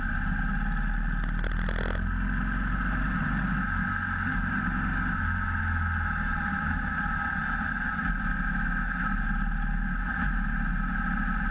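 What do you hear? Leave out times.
Cruiser motorcycle's engine running steadily at cruising speed along with wind rushing past the bike-mounted camera.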